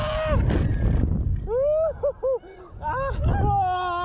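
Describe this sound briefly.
Riders' wordless whoops and screams on the Booster thrill ride: long cries that swoop up and down in pitch, sometimes more than one voice at once, over a steady rush of wind on the microphone from the ride's swing.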